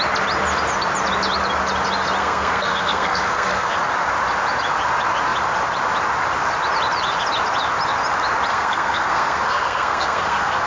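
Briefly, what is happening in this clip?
Small birds chirping in quick, scattered calls over a steady background hiss.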